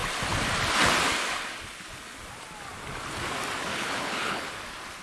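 Small waves washing onto a rocky, pebbly shore, swelling loudest about a second in and again more softly near the end, with wind rumbling on the microphone.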